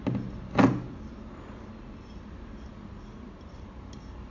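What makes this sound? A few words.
toothbrush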